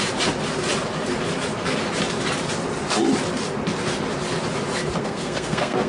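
Cardboard shipping box and plastic packaging being handled: scattered rustles and scrapes, with a louder rustle about three seconds in and a couple of sharp knocks near the end.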